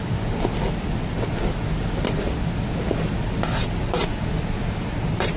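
About half a dozen sharp, short clinks of kitchenware being handled, irregularly spaced through the second half, the first the loudest, over a steady low background noise.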